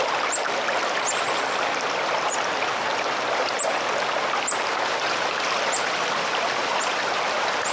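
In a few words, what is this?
river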